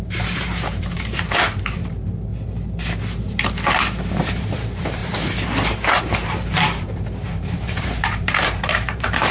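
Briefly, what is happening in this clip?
Repeated draws and reholsters of a pistol with a mounted weapon light from a kydex light-bearing appendix holster.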